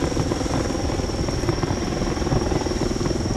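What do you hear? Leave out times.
A steady engine drone whose pitch drifts slowly, with a few sharp bangs of distant aerial fireworks.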